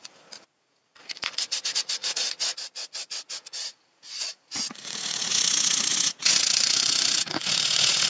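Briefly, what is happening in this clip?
Cloth rubbing polish over a brass nameplate in quick back-and-forth scrubbing strokes, with a few short pauses.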